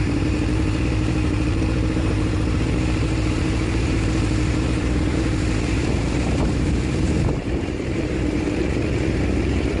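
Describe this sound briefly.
Quad-bike ATV engine running at a steady speed, holding one even pitch.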